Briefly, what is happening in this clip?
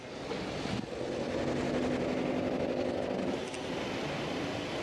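Auckland AM class electric multiple-unit train running in along the platform and slowing to a stop.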